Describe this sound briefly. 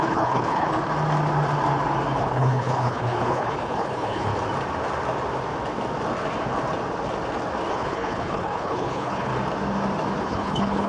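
Model train running on the layout's track.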